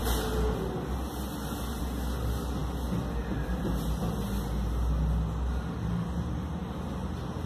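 A steady low rumble under a background hiss, its lowest part easing a little about five and a half seconds in.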